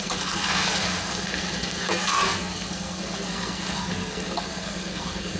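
Chicken pieces and freshly added tomatoes sizzling in oil in a frying pan, stirred with a spatula that scrapes the pan a few times, loudest about two seconds in. A steady low hum runs underneath.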